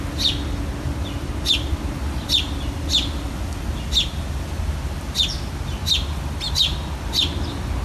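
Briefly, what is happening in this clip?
House sparrows chirping.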